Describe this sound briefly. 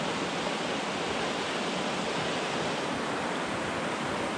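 Rushing water of a mountain trout creek running high and fast in flood after days of rain: a steady, even rush.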